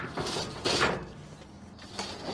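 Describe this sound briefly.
Short knocks and rattles of equipment being handled.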